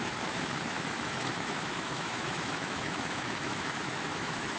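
Heavy thunderstorm downpour: a steady hiss of rain on the ground and on an awning, with runoff streaming off the awning's corner.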